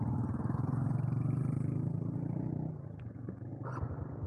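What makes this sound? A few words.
motorcycle engine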